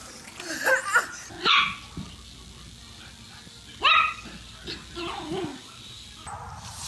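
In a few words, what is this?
dog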